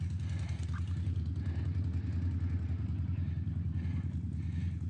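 Can-Am ATV engine running steadily at an even pace on a muddy trail, a constant low rumble.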